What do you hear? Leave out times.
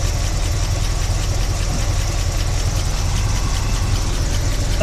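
1976 Chevy Blazer's engine idling steadily.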